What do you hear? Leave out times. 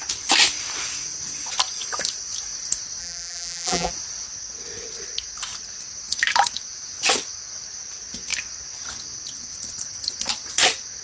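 Steady high-pitched drone of insects such as crickets.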